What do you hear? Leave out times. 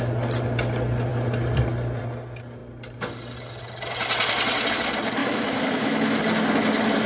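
Drill press running with its bit cutting through a steel bar. A steady motor hum.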